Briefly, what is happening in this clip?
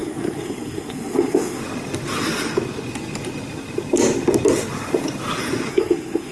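Casing of an Everest Plurima Manuale adding machine being fitted back on by hand: irregular clicks, knocks and scrapes as the housing parts are seated and clipped in place.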